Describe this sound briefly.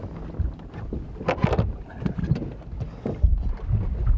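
A wooden bump board is dipped into lake water over the side of a boat and laid down on the deck: splashing and scattered knocks of wood against the boat.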